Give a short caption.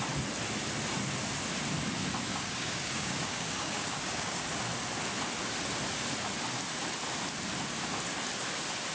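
Heavy rain pouring steadily during a thunderstorm.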